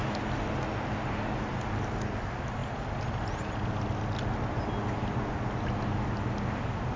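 Steady outdoor background of wind and water noise on the microphone, with a low, even hum underneath and a few faint ticks.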